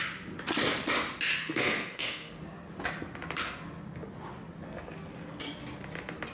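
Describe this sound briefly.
Cowboy boots stamping on and crushing model train buildings: repeated crunching and crackling as the thin walls and roofs break and the pieces are ground underfoot.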